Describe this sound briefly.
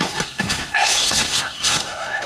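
Chickens clucking.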